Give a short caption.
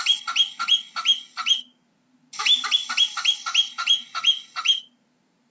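Marmot alarm whistles: sharp, high calls given in quick bouts of eight to ten, each call dropping slightly in pitch.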